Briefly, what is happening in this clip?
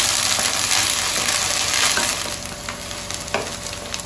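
Chopped onions and ginger paste sizzling in hot oil in a non-stick kadai, stirred and scraped with a wooden spatula. They are being roasted until the paste's raw smell is gone.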